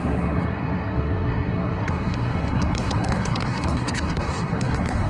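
Steady low outdoor rumble, like distant traffic. In the second half come four sharp, evenly spaced taps about two-thirds of a second apart.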